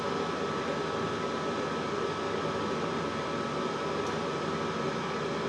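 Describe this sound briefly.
High-speed server fan in a fume extractor running at a middle speed setting: a steady rush of air with a steady whine, pulling air in through the extraction hose.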